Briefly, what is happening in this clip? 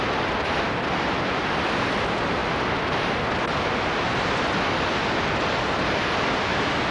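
A loud, steady hiss that does not change at all, with no other sound in it.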